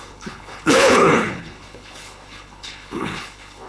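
A person sneezing once, loudly and close to a microphone, about a second in. A smaller short vocal sound follows about three seconds in.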